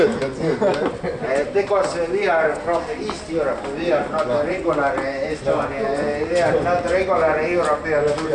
wrong and right tourists, Luhikajalg, Tallinnn
21 April 2011, 14:43